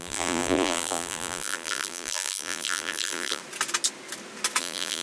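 A scattered run of light metallic clinks and taps as steel parts are handled around a small metal lathe's chuck, with one sharper clink about a third of a second in.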